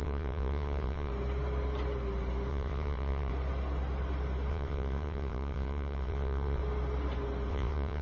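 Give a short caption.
Heavy diesel engines of an excavator and a stuck dump truck running steadily: a continuous low drone with a steady, slightly wavering whine above it.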